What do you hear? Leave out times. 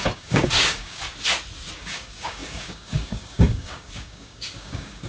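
Soft shuffling steps of tabi-socked feet sliding over tatami mats, with the rustle of a kimono.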